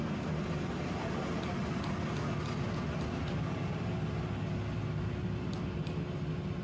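Steady machine drone in a metal-casting workshop, with a constant hum under it and a few faint light ticks.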